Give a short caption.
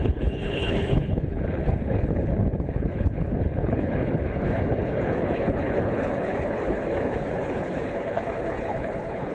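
Steady rush of riding wind on the microphone over the running of an Aprilia SXR 160 scooter's single-cylinder engine, cruising along a rough, dusty road.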